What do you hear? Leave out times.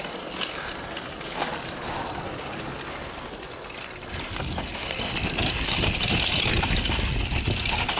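Wind buffeting the microphone, mixed with the rumble and clatter of a downhill mountain bike rolling fast over a rough dirt trail.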